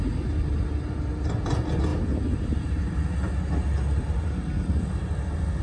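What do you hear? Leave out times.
Heavy diesel engine of a Cat 323GC excavator running steadily under work.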